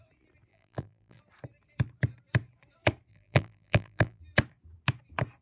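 Small plastic toy dolls tapped and hopped against a hard tabletop: a string of about fourteen sharp taps at roughly two to three a second, loudest in the middle.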